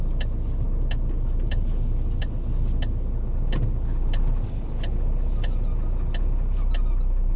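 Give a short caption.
Rigid HGV lorry running on a narrow lane, a steady low engine and road rumble heard inside the cab.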